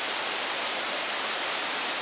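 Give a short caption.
Steady rushing of a waterfall cascading into a pond, with a faint murmur of visitors' voices underneath.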